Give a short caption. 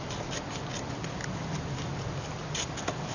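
Mora Classic No. 2 knife blade scraping the white side of birch bark, in quick runs of short rasping strokes. It is shaving the bark into fine, oily dust as tinder for a ferro rod.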